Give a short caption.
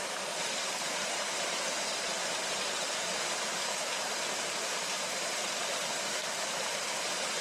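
Steady, even rushing of flowing river water.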